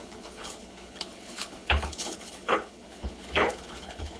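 Several short, light knocks and clatters of small items from the kit being handled and set down, the strongest about two, two and a half, and three and a half seconds in.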